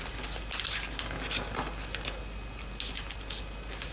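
Soft rustling of thick, multi-layered origami paper being folded and its creases pressed flat by fingers, with scattered small clicks and crinkles.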